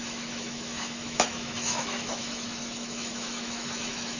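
Snake gourd sabzi frying in oil in a steel kadhai on high flame: a steady sizzling hiss, with the spatula clinking sharply against the pan about one and a half seconds in.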